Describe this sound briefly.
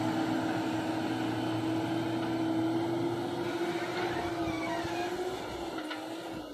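JCB backhoe loader's diesel engine running under load as the machine drives with a full front bucket, its note holding steady and rising slightly before easing off.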